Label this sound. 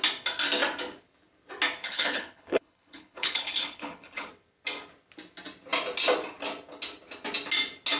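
ratchet wrench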